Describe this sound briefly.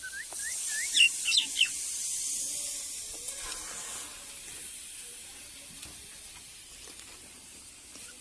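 Common myna giving short, hooked chirps.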